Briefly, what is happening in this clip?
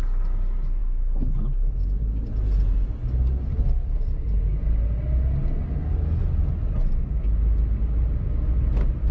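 Car cabin noise while driving slowly: a steady low rumble of engine and tyres on the road, with a few brief clicks along the way.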